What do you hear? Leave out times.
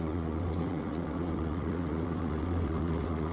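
Fendt 415 Vario tractor's six-cylinder diesel engine running steadily under load, pulling a Kverneland ED85 four-furrow mounted plough through the soil. The sound grows gradually louder as the tractor draws nearer.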